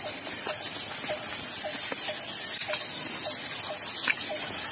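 Insects shrilling in a steady high drone that does not let up, with a short low call repeating about every half second beneath it and one sharp click near the middle.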